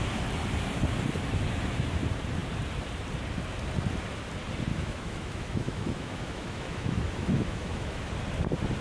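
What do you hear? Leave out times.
Sea waves washing over a concrete breakwater ledge and breaking against its boulders, a continuous surf hiss that swells and eases, with wind buffeting the microphone underneath.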